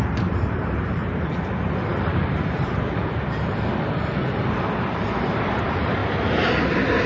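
Steady low rumble of a jet airliner passing overhead.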